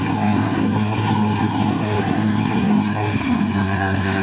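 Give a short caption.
Caterpillar D6R XL crawler bulldozer's diesel engine running steadily as the machine moves off.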